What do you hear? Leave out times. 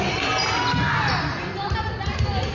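Indoor volleyball rally: repeated thuds of the ball being served, hit and bouncing on the hardwood court, echoing in a large gym.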